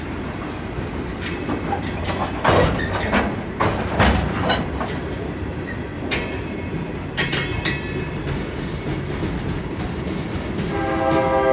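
Freight train's open-top hopper cars rolling slowly past, their wheels clicking over the rail joints with a run of sharp knocks and clanks. About eleven seconds in, a train horn begins a held chord.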